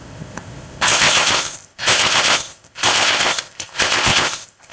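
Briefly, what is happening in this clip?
Homemade airsoft turret built around an electric G36 gearbox, firing 6 mm BBs on full auto.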